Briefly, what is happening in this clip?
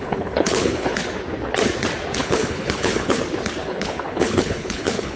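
Funke Corolla-Blue 30 mm firework compound firing shot after shot.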